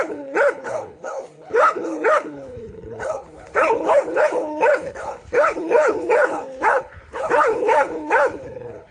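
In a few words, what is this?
dog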